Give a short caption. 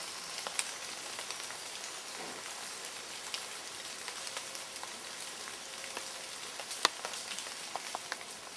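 Steady outdoor hiss in woodland, peppered with scattered ticks and crackles.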